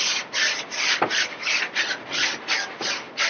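A hand sliding up and down on a sheet of paper laid over a violin fingerboard: a papery swish with each stroke, about three a second.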